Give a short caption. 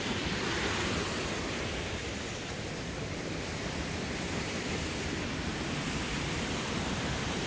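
A waterfall pouring over rock ledges into a gorge.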